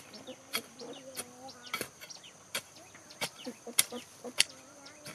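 Steady high-pitched insect chirring, with many sharp, irregular clicks and knocks and a few low, wavering calls in between.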